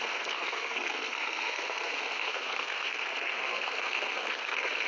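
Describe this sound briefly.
Water gushing steadily from a solar-powered irrigation pump's outlet pipe.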